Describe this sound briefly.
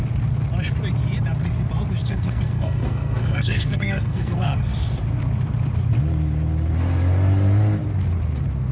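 Fiat Punto 75 ELX's 1.2-litre four-cylinder petrol engine running through an exhaust with the mufflers removed, loud inside the cabin while driving.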